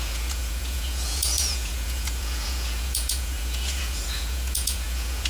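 Computer mouse and keyboard clicks in three quick pairs, about a second and a half apart, as lines in a CAD drawing are picked and deleted one at a time. A faint steady low hum runs underneath.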